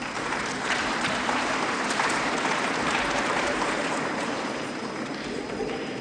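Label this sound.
footsteps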